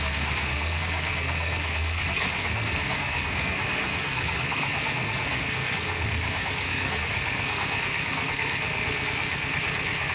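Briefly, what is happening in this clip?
Stationary diesel engine running steadily and noisily, powering a Ferris wheel ride through a V-belt and pulley drive.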